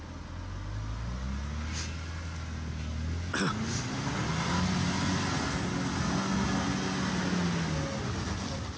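Tank 300 SUV's engine revving under load as it climbs a steep mud slope, its pitch rising, holding, then falling away near the end. A brief sharp burst about three seconds in is the loudest sound.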